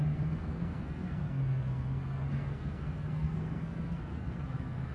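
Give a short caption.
Steady low rumble of road traffic, with engine drones that shift slowly in pitch.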